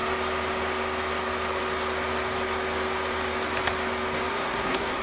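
Steady hum and hiss of running machinery. A quick double click comes about three and a half seconds in and a single click about a second later: a mouse or touchpad button being clicked.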